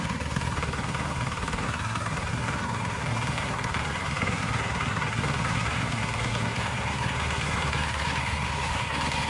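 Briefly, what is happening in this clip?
A small engine running steadily at a low, even speed, its character shifting abruptly a few times.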